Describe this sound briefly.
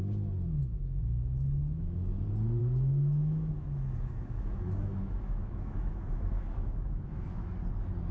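Chevrolet Camaro engine and exhaust at low speed, its note rising and falling in four short revs.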